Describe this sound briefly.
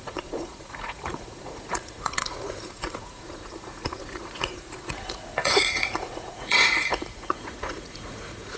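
Close-up chewing of mouthfuls of biryani rice and mutton, with a metal spoon scraping and clinking on the plate now and then.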